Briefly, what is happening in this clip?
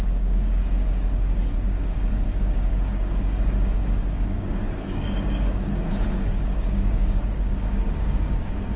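Steady low rumble of a car's road and engine noise heard from inside the cabin while driving, with a few light clicks.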